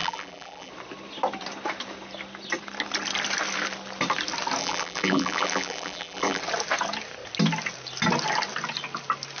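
Watering can sprinkling liquid through its rose onto seedlings in plastic cell trays: a hissing patter of drops on soil and plastic that builds up about two and a half seconds in.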